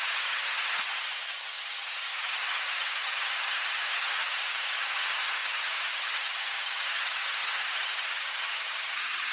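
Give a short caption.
Massed automatic-weapons fire from many machine guns at once, heard as a dense, unbroken crackle of rapid shots with a few sharper cracks standing out.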